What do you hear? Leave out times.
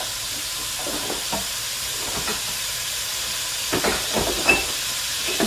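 Haitian epis seasoning paste frying in extra virgin olive oil in a pot, a steady sizzle that grows louder as the oil heats, with a few sharp pops and ticks scattered through it.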